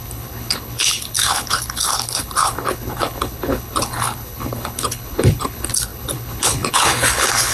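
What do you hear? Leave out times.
Chewing and biting of a bacon and egg breakfast sandwich, with crunchy bites and short mouth clicks.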